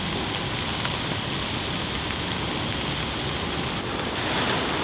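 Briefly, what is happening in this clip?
Food sizzling on a barbecue grill: a steady hiss with small crackling pops.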